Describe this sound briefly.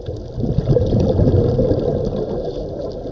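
Scuba diver breathing through a regulator, heard underwater.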